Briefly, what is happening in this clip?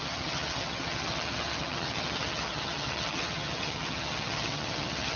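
Old small petrol engine driving a homemade rice thresher by belt at speed: a steady engine drone under a loud rush of air from the thresher's spinning drum and winnowing fan.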